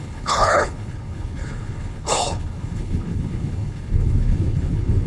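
Two short breaths close to the microphone, then from about four seconds in a low rumble of distant thunder.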